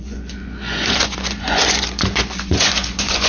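Small plastic bags of diamond-painting drills crinkling as they are handled, starting about half a second in as a quick, irregular run of crinkles.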